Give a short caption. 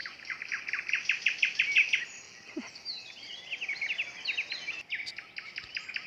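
Nightingale singing: phrases of rapid repeated notes and varied whistles, broken by short pauses, with other songbirds singing and calling around it.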